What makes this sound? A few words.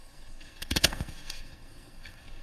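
knife cutting wood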